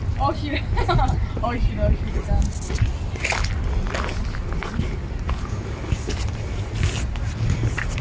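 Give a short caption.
Footsteps on a dry dirt forest path, a scatter of irregular sharp steps, with faint voices talking in the background over a low steady rumble.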